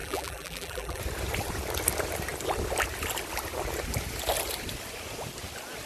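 Koi crowding and gulping at the pond surface, with many small irregular splashes and slurps, over a low rumble of wind on the microphone.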